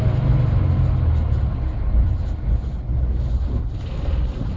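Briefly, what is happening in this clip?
Midland Red BMMO D9 double-decker bus's diesel engine pulling along under way, heard from on board. The engine note rises and falls with the revs.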